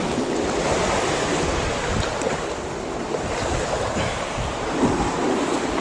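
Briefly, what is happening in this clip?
Sea surf surging and washing over the rocks in slow swells, with wind buffeting the microphone.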